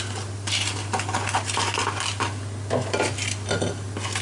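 Kitchen tongs clicking and tapping against plates as roast potatoes are picked up from a serving dish and set down on a dinner plate: a scattered series of light clicks and clinks, over a steady low hum.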